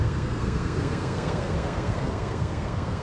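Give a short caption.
Ocean surf washing on a stony beach, with wind buffeting the microphone as a steady low rumble.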